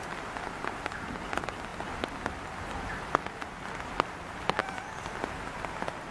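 Scattered, irregular sharp ticks and crackles, a few a second, over a steady outdoor hiss.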